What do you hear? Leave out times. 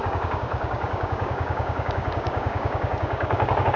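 Kawasaki KLR650's single-cylinder four-stroke engine heard from a distance as the dual-sport bike is ridden through deep snow, its revs rising and falling in several surges as the throttle is worked.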